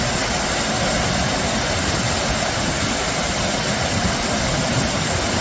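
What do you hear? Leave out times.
Water from a small, low waterfall spilling over rock ledges into a shallow stream: a steady rushing splash.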